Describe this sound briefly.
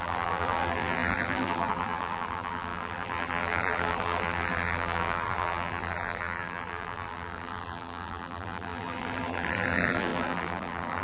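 Road traffic on a highway.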